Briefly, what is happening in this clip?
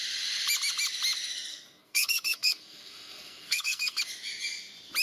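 A 13-day-old Meyer's parrot chick calling: bursts of short, rapid, high-pitched peeps, alternating with longer rasping calls, repeated over and over with brief pauses.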